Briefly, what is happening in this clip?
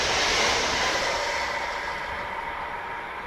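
A high-speed electric train passing at speed, with a rush of wheel and air noise.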